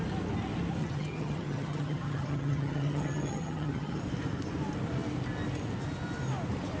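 Busy street ambience: a steady low traffic rumble with people talking nearby.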